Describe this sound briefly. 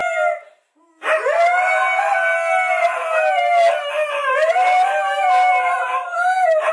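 Two Siberian huskies howling together in long, rising and falling howls that overlap, set off by a mobile phone's ringtone.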